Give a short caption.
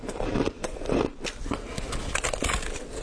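Shaved ice being chewed and crunched close to a clip-on microphone, mouthful after mouthful, in a dense run of crackly crunches.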